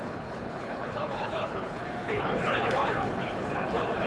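Indistinct background voices, with faint talk coming and going, over a steady noise.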